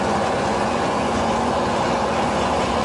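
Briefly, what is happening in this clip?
Sonalika All Rounder 55 hp tractor's diesel engine running steadily under load while ploughing, heard loud and close from the driver's seat.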